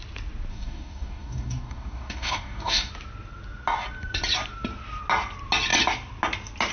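A spoon scraping and clinking against a glass bowl as a thick vegetable mixture is scraped out onto rice: a run of irregular sharp clinks and scrapes, busier in the second half.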